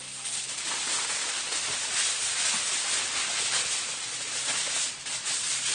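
Aluminium kitchen foil crinkling and rustling without a break as it is folded and pressed tightly around racks of ribs.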